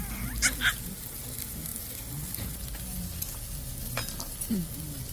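Steady crackling hiss like food sizzling, under a faint murmur of distant voices, with two sharp clicks close together near the start and another about four seconds in.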